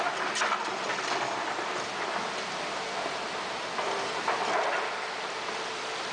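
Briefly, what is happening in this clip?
Hitachi Zaxis 250 LCN excavator and Volvo A25D articulated dump truck running steadily, with about four loud bursts of rocks clattering as the bucket loads the truck's dump body.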